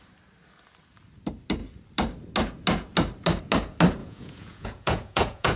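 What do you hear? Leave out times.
Claw hammer driving nails into wooden wall boards.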